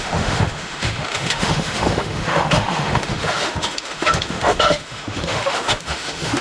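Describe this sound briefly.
A caver's hard breathing with the scuffing and rustling of his oversuit against rock as he squeezes up a tight mine passage.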